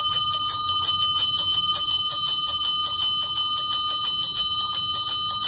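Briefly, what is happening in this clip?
A bell rung rapidly and continuously.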